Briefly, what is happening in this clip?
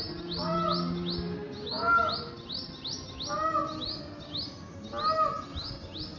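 Birds calling.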